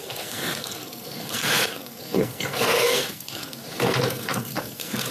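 Skewers of grilled heart being laid on a wire grill mesh over charcoal: light clicks and scrapes as they are handled, with a sharper knock about four seconds in.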